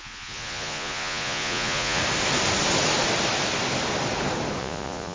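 Sea surf on a shingle beach: a wave washing in, its hiss swelling to a peak about three seconds in and then easing off.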